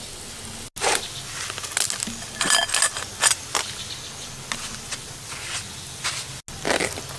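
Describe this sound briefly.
Scattered clicks, taps and light knocks of handling over a steady low hum, broken by four brief dropouts.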